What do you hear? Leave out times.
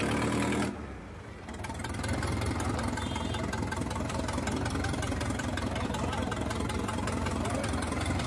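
Farmtrac 6055 tractor's diesel engine running steadily.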